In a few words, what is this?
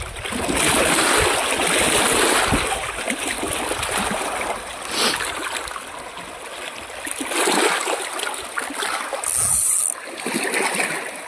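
waves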